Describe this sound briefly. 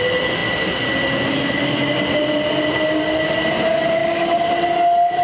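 Class 375 Electrostar electric multiple unit running on third-rail power, its traction motors whining and rising slowly in pitch as it gathers speed, over steady rail and wheel noise with a thin high steady tone.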